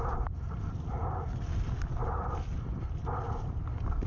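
Heavy wind buffeting and trail rumble from a mountain bike descending a wet, rough downhill trail, picked up by a bike-mounted or helmet camera, with a rasping sound that pulses about once a second.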